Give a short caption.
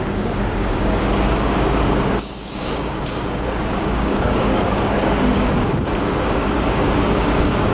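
Nissan Diesel U-RM bus's FE6 six-cylinder diesel engine running steadily.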